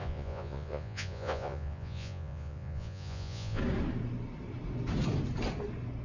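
A door being handled: faint clicks and rustles, then a dull thump about three and a half seconds in and a sharper, louder knock a second and a half later, over a low steady hum.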